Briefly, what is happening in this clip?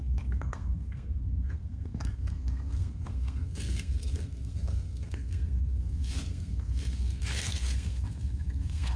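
Woodchuck eating leafy greens: a run of faint crunching and soft tearing sounds with occasional rustles, over a low steady hum.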